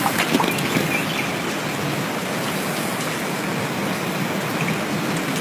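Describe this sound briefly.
Steady hiss of heavy rain and running floodwater.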